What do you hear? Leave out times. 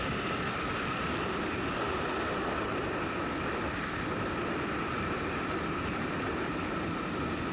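Motorcycle riding along at a steady pace: engine and wind-and-road noise run as one loud, even rush with no change in pitch, picked up by an action camera on the ride.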